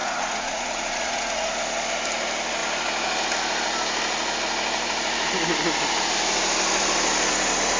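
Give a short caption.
Engine of a trailer-mounted mobile light tower running steadily: a constant hum under an even rushing noise.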